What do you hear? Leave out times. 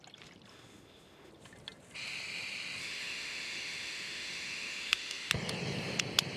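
A last faint trickle of water pouring from a hydration bladder into a Jetboil cup.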